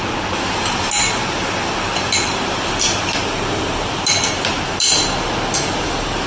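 A metal spoon clinking against small bowls while scooping: a handful of light, scattered clinks, the loudest about four and a half seconds in, over a steady low room hiss.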